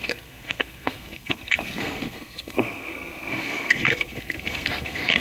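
Scattered light clicks and taps of hands handling plastic car interior trim, with a faint steady high tone partway through.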